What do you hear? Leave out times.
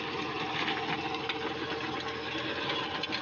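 John Deere tractor's diesel engine running steadily under load, driving a rotavator that churns and breaks up the soil.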